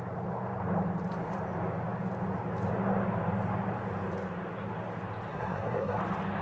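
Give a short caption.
Four Supermarine Spitfires' Rolls-Royce Merlin V12 piston engines droning in a formation flypast.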